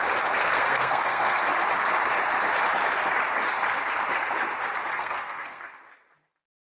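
A group of about twenty people applauding, loudest at the start and tapering off before it stops about six seconds in.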